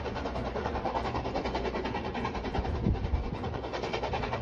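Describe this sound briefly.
Brocken Railway narrow-gauge steam train passing close by on the Harz line.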